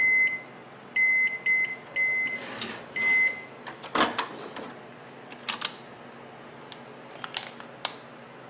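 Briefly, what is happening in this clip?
Cetron microwave oven, casing off, keyed in with three short beeps.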